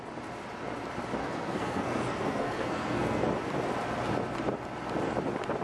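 Wind buffeting the microphone on a small fishing boat underway, over a steady engine drone and water rushing past the hull.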